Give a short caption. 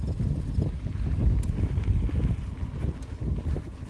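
Wind buffeting the microphone of a camera carried on a moving bicycle, over a low, uneven rumble from mountain-bike tyres rolling on a dirt road.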